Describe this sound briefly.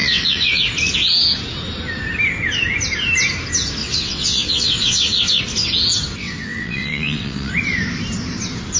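Songbirds chirping.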